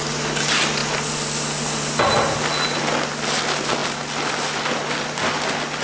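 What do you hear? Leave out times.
Plastic bag of green coffee beans rustling and crinkling as it is handled over a plastic bin.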